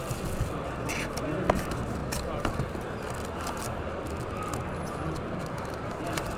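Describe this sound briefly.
Cardboard trading-card box being opened and its foil-wrapped packs handled: scattered clicks and crinkles over the steady chatter of a crowded hall.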